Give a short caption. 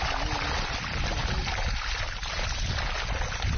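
Shallow water splashing and running as a cast net full of small fish is hauled over wet mud.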